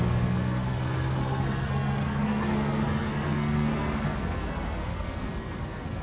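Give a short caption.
Truck engine running and tyre and road noise, heard from inside the cab while driving on a highway.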